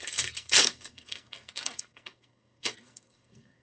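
Foil wrapper crinkling and rustling as a graded card slab is pulled out of it, loudest just under a second in, then a single sharp click near three seconds.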